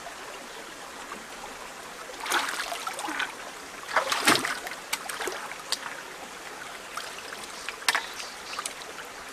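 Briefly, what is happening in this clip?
Shallow stream trickling faintly, broken a few times by small splashes of hands in the water and sharp clicks of snail shells dropped into a clay pot.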